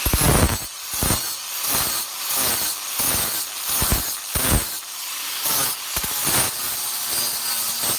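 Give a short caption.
Angle grinder with an abrasive disc grinding and bevelling an aluminium horseshoe insert piece to prepare it for welding, with many short grinding strokes.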